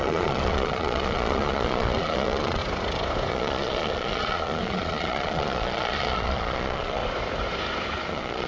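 Airbus H145 helicopter's rotor and turbine noise, a loud steady drone, as it hovers and climbs away carrying a full Bambi Bucket of water. It grows a little quieter toward the end.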